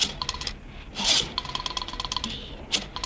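Telephone being dialed: a rotary dial clicking in quick, evenly spaced runs of about ten clicks a second, one run for each digit.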